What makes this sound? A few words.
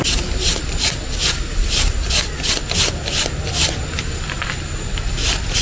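sandpaper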